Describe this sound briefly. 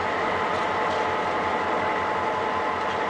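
Algoma Central diesel locomotive running, a steady mechanical rumble with a constant whine on top.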